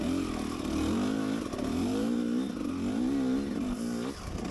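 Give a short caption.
Enduro motorcycle engine revving up and down.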